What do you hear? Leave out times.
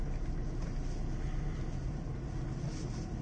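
Steady low hum inside a JNR 185-series train car standing at the platform, its onboard equipment running while it waits to depart.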